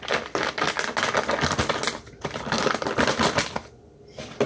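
Plastic bag crinkling and rustling as hands open it and reach inside, a quick run of crackles for about four seconds, then a few more near the end.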